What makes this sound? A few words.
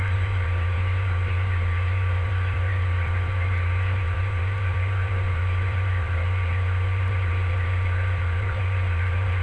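hum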